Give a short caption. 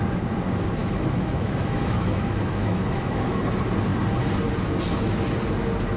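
KAI CC206 diesel-electric locomotive running light past at low speed.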